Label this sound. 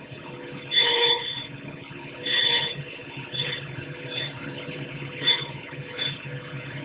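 milling machine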